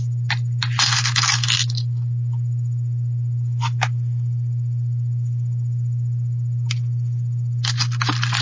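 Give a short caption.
Fingers picking small beads out of a plastic compartment bead box.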